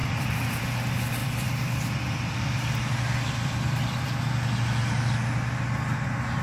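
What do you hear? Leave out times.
Steady low hum under an even hiss.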